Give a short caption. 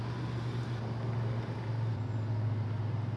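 Pickup truck being started: a thump.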